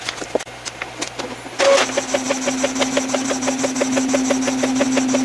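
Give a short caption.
Epson L3110 ink-tank printer making a colour copy. After a few light clicks.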